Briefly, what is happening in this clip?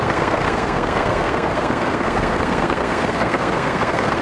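Paramotor engine running steadily in flight, heard from the pilot's seat with wind rushing over the microphone.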